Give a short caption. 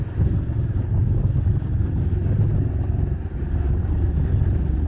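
Wind rushing over the microphone and road noise from riding along at speed.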